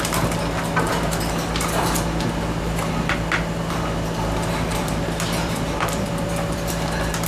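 Budgerigars bathing in a plastic tub of water: scattered light clicks and taps from their feet and beaks on the tub and the wire cage grid, with small splashes, over a steady low hum.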